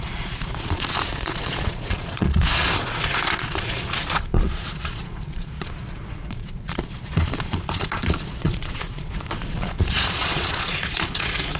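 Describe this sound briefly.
Hands squeezing and crumbling powdery chalk and cornstarch with broken chalk chunks and bits of dried leaves: irregular crunching and soft powdery crumbling, broken by occasional dull knocks.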